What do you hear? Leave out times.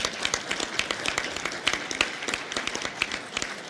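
Audience applauding a speaker's introduction.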